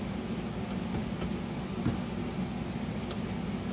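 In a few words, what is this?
wrench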